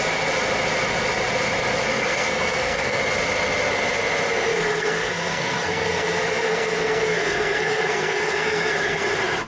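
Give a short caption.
Hand-held electric drill running under load as its twist bit cuts a tapping-size hole for an 8 mm bolt into an aluminium plate.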